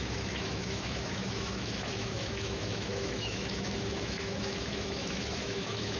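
Tomato-onion curry masala sizzling and bubbling in a pot while a steel spoon stirs it, with light scraping ticks and a faint steady hum underneath.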